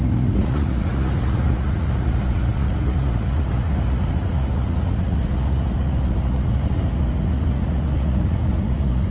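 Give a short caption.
Harley-Davidson V-twin motorcycle engine running under way, with wind rushing over the microphone.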